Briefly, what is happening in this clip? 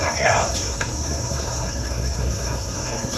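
Steady high-pitched insect chirring.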